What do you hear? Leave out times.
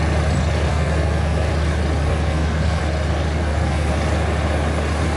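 Truck-mounted borewell drilling rig running steadily, its engine and air compressor drilling while compressed air blows rock dust out of the hole.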